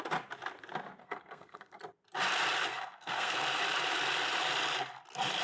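Food processor grinding pecans. Light clicks and knocks as the machine is closed, then the motor runs for about three seconds, stops briefly, and starts again.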